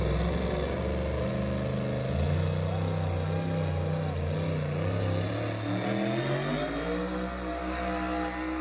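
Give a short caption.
Engine of a competition pulling vehicle running hard under load as it drags the weight sled down the track.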